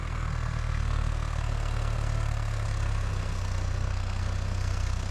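Farm tractor engine running steadily as its front loader sets pine logs onto a flatbed trailer.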